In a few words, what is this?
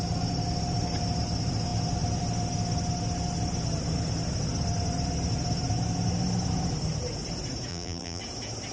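motor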